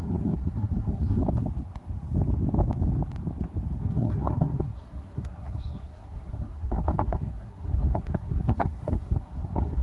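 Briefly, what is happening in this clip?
Wind buffeting the microphone in uneven gusts, a heavy low rumble, with scattered clicks and knocks and a few faint high chirps.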